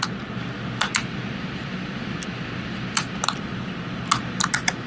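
Computer keyboard keys and mouse buttons clicking at irregular intervals, a few scattered clicks and then a quick run of them near the end, over a faint steady low hum.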